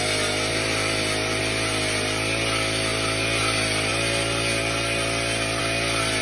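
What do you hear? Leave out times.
Gas-powered ice auger's small engine running at high revs as the auger bores through lake ice, the pitch wavering slightly as the load changes.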